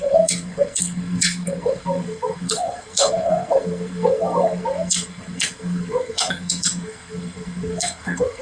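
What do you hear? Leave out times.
Close-up chewing sounds of a person eating grilled fish and rice by hand: wet mouth clicks and lip smacks, a dozen or more sharp ones scattered irregularly throughout.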